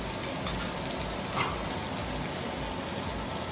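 Chopped onion, garlic and ginger sizzling in hot oil in a nonstick wok, a steady hiss as the onion goes in and is stirred, with two light clicks, one near the start and one under one and a half seconds in.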